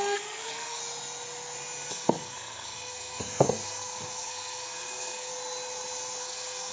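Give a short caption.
Handheld trimmer router flush-trimming the edge of HPL laminate on a blockboard door panel.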